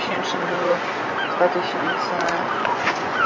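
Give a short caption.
Birds chirping and calling, many short calls scattered throughout over steady background noise.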